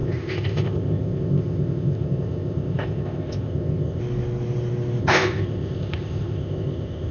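Steady low background hum with a few faint light clicks, and a short swishing noise about five seconds in.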